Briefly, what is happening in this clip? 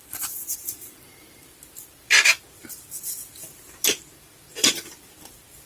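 Trading cards and hard plastic top loaders being handled: faint rubbing and sliding, with a few light clicks as top loaders are set down.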